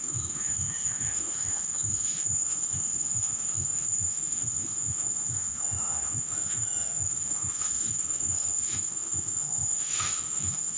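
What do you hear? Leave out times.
Steady high-pitched chirring of insects, with faint bird chirps now and then and a low rumble underneath.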